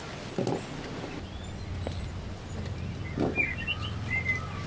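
Two short knocks of jackfruit seeds being handled in a woven basket, one about half a second in and one about three and a half seconds in. A bird chirps several short calls near the end.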